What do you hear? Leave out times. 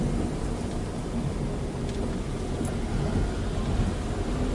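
Interior road and engine noise of a Toyota Isis 2.0 minivan driving at low speed, a steady low rumble inside the cabin.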